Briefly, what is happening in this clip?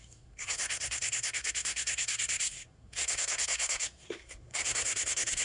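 Nail buffer block rubbed rapidly back and forth over a toenail, in several bouts of quick hissing strokes with short pauses between them.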